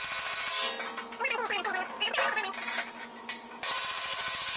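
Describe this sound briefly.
Metalworking on the steel grill body.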